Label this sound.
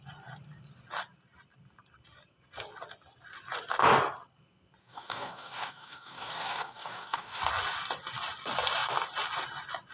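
cardboard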